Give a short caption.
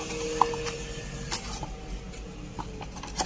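Hands handling accessories in a phone box's cardboard insert: light rustling and a small click as a coiled white cable is picked at in the tray.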